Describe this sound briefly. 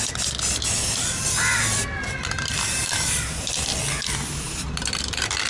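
Aerosol can of gold spray paint hissing in a series of short bursts as a coconut is sprayed gold.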